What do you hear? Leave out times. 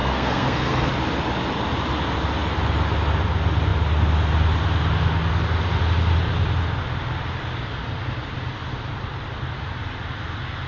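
Scania R164L 480's 16-litre V8 with straight pipes, a deep exhaust note as the truck and trailer approach and pass close by.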